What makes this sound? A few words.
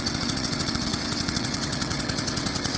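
brush cutter engine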